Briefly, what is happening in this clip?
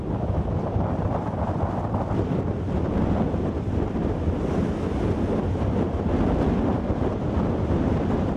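Heavy storm surf crashing and rushing ashore in a steady roar, with strong onshore wind buffeting the microphone. The surf is driven by a coastal low-pressure system.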